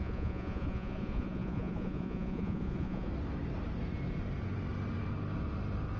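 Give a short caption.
Sport motorcycle engine running steadily while riding at speed, mixed with heavy wind noise on the microphone.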